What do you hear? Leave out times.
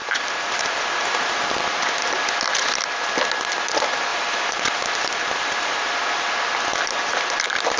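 Scattered clicks, taps and scrapes of metal guitar tuning machines being handled and fitted into a wooden headstock, over a steady hiss.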